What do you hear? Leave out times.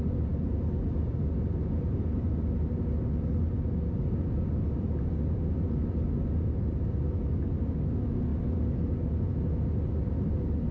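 Jet airliner cabin noise in flight: the steady low noise of the engines and airflow heard from a window seat, with a faint steady hum running through it.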